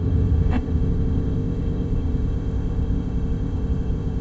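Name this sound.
car horn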